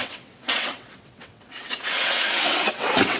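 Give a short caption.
Handling sounds of a smartphone being laid into a polystyrene foam packaging tray.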